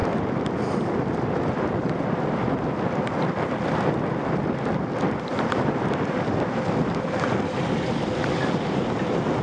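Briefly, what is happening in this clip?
Steady wind noise buffeting the microphone during a bicycle ride, a constant rushing with a faint steady hum underneath.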